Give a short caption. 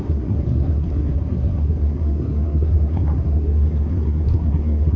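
Steady low rumble of wind buffeting the microphone, with water lapping and gurgling against a small boat's hull.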